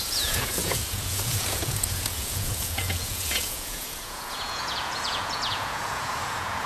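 Burger patties sizzling over hot charcoal on a kettle grill. About four seconds in, the sizzle gives way to a quieter steady outdoor hiss with a few short bird chirps.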